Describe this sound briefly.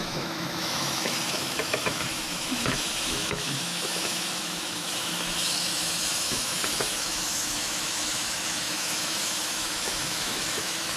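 Pork belly and thin-sliced beef sizzling steadily on a ridged electric grill pan, with a few light clicks.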